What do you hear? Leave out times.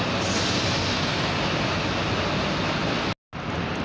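City bus engine running as the bus pulls away.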